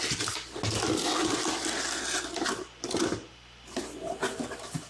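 Hands handling trading-card boxes on a table: rustling and scraping with a run of small clicks and light knocks, quieter for a moment near the end.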